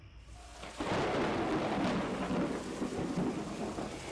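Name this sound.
thunderstorm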